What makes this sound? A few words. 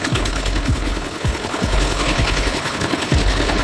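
tractor engine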